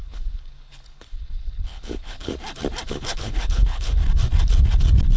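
Hand saw cutting through a thin dead branch: a few light strokes at first, then quick, regular rasping back-and-forth strokes from about one and a half seconds in, growing louder.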